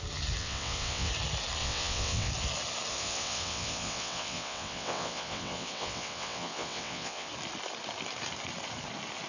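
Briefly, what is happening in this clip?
Egg-dipped sandwiches frying in butter on a flat-top griddle, a steady sizzle.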